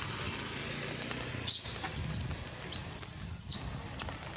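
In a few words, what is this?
monkey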